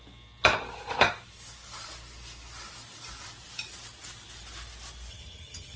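Gloved hands mixing chopped boiled meat and diced onion in a bowl: crinkling of thin plastic gloves and soft stirring, with two sharp knocks against the bowl about half a second in, half a second apart.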